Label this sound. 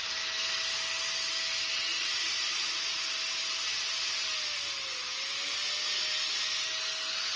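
angle grinder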